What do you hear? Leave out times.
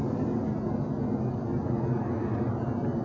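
Steady low vehicle rumble that slowly grows louder, with a few faint clicks over it.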